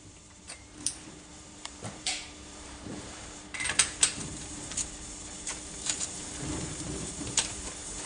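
Scattered light metallic clicks and taps of tools and fittings being handled on a bare diesel engine, with a few sharper clicks near the middle and one near the end, over a faint steady hum.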